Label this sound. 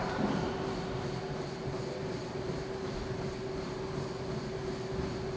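squash ball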